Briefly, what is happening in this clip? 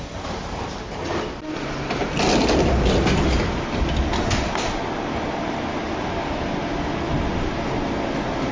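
Inside a rubber-tyred Marseille metro train.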